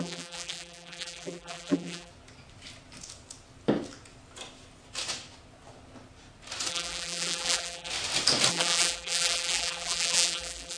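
A few light knocks and taps as small paint jars are moved and set down on a table, the sharpest about three and a half seconds in. Then paper rustles and crinkles for several seconds as a canvas is unwrapped from its paper wrapping.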